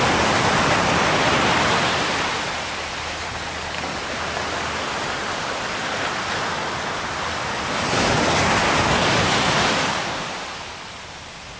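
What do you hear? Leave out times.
Ocean surf washing onto a shore, four slow waves that each swell and fade.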